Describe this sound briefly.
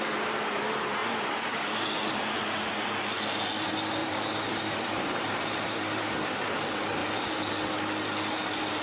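Coach buses' diesel engines running under load on a climb, with steady road and tyre noise and a low engine drone.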